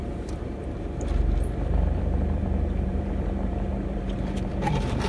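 Car engine idling, heard from inside the cabin: a steady low hum, with a second steady tone joining about one and a half seconds in.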